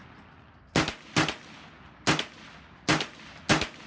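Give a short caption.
Colt AR6951 9mm carbine firing semi-automatic, about thirty shots at an uneven pace, often in quick pairs and triplets.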